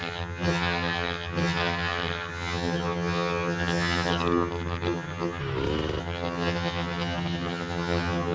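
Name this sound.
dirt bike engine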